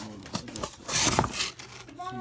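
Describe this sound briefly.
A knife blade cutting into a cardboard box and its packing tape.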